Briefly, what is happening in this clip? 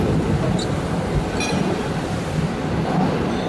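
Steel roller and spacer of a roll forming machine being slid along their shaft by hand.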